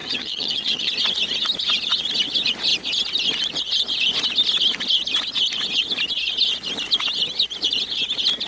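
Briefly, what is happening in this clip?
A large flock of baby chicks peeping continuously, many high cheeps overlapping into a steady chorus.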